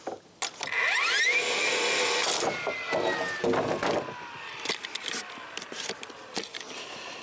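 Battery-powered DeWalt cordless nailer tacking a board with a temporary holding nail: its motor spins up with a rising whine, it fires with sharp clicks, and the whine falls away slowly. A second spin-up starts near the end.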